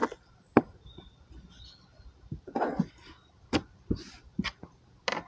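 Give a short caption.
Fillet knife cutting along a bream fillet and against the plastic table top as the skin is cut away: an irregular run of soft scrapes and taps.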